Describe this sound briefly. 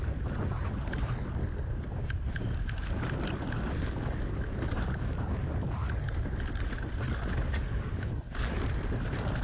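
Wind buffeting the microphone of a handlebar-mounted camera on a mountain bike riding a rough dirt trail, with knocks and rattles from bumps.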